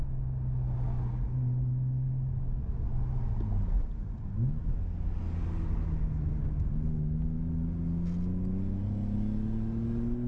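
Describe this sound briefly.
BMW E34's straight-six engine pulling through the gears of its manual gearbox.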